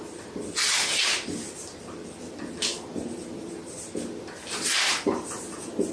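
Marker pen scratching on a whiteboard as words are written, with a few sharper squeaky strokes, the loudest about half a second in and again about four and a half seconds in.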